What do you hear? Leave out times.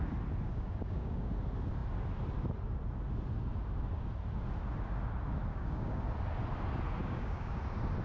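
Road noise of a car driving in city traffic: a steady tyre and engine rumble, swelling now and then as other vehicles pass.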